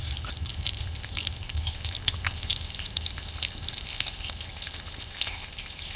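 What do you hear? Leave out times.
Water from a small rock bubbler fountain splashing and trickling over stones into a shallow pebble-lined bird pond.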